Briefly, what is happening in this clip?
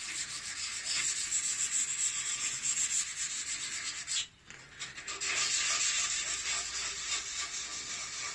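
400-grit sandpaper rubbed by hand along a steel axe blade's edge, cleaning up the freshly ground edge: a steady scratchy hiss of rapid back-and-forth strokes.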